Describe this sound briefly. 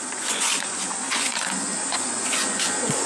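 Cardboard shipping box being opened and handled: irregular rustles, scrapes and taps of cardboard and packing.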